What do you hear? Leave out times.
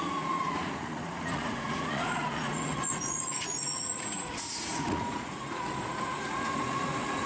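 2010 DaDee Scorpion automated side-loader garbage truck running, with a steady high hydraulic whine as its arm works carts and short sliding changes in pitch as the arm moves.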